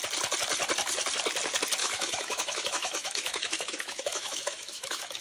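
Water being shaken hard in a capped plastic baby bottle: a rapid, steady slosh and rattle that eases off a little near the end.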